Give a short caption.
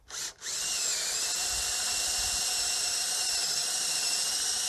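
Cordless drill boring a 1¼-inch hole through the wall of a plastic 55-gallon barrel.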